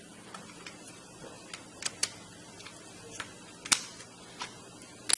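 Scattered small plastic clicks and taps as LEGO EV3 parts are handled and a sensor cable's plug is pushed into its socket, with the sharpest clicks about three and a half and five seconds in.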